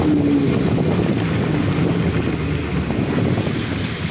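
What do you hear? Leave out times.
Trolleybus in motion, heard from inside: steady running noise with an electric whine that slowly rises and falls in pitch.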